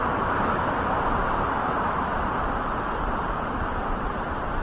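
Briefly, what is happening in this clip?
Steady city road traffic noise, with cars passing close by and turning at an intersection.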